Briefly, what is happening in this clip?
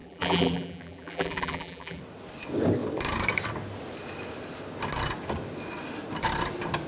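Scattered clicks and clinks of a socket tool on steel bolts.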